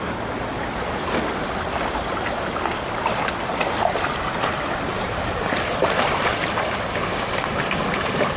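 Shallow rocky creek trickling steadily, with huskies wading through it and scattered light splashes and clicks.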